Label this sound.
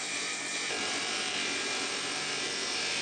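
bench grinder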